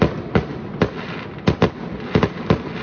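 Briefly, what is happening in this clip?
Aerial firework shells bursting in quick, irregular succession.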